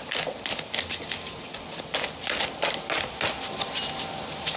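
A deck of oracle cards being shuffled by hand: an irregular run of sharp card flicks and slaps, strongest a little past three seconds in.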